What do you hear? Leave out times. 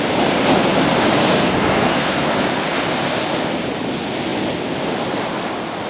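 Ocean surf.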